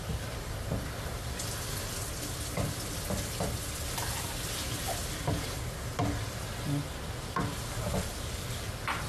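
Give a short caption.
Spatula scraping and knocking irregularly against a nonstick frying pan as diced turnip curry is stirred, over a steady low hum and a light sizzle of the frying.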